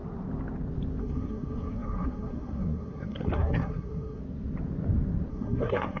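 Water sloshing and splashing right at an action camera held at the surface, with a sharp splash about three and a half seconds in and a second burst of splashing near the end as a speared snook is lifted out of the water on the spear. A faint steady low hum runs underneath.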